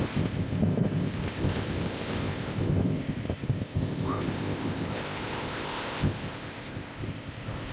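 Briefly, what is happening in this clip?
Small lake waves washing and breaking against the shore.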